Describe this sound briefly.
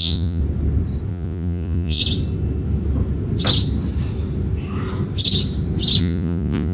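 A bird chirping.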